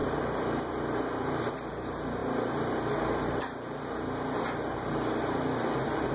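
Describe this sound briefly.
A steady machine drone runs throughout, with a few faint clicks as small metal landing-gear retract parts are handled and fitted together.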